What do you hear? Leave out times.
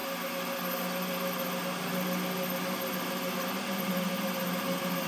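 Metal lathe running, its chuck spinning as it turns a steel sleeve: a steady machine hum with gear whine.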